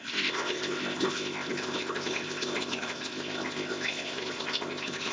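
Water running steadily from a bathtub tap while a cat is being washed in the tub.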